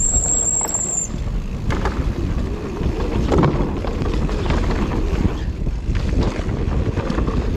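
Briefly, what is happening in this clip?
Mountain bike riding down a dirt trail: wind rushing over the microphone, tyres rumbling and the bike rattling over roots and bumps.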